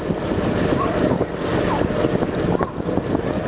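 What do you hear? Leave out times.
Tour boat's motor running steadily as the boat cruises, with wind buffeting the microphone.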